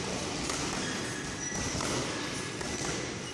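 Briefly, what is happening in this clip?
Boxing-gloved punches landing on focus mitts, a few irregular thuds, over a loud steady rumbling background noise.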